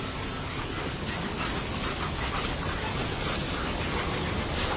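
German shepherds panting and moving about close by, with faint rustling and ticks.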